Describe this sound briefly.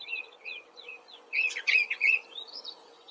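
Woodchat shrikes chattering in several bursts of quick, short notes.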